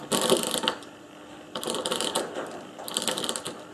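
Briggs & Stratton ball-type recoil starter clutch being turned by hand: three short bursts of rapid clicking as its loose steel balls rattle and jump over the hardened cam face while the hub freewheels. It is the freewheeling ratchet noise that the balls make when the starter cord returns; centrifugal force silences it once the engine runs.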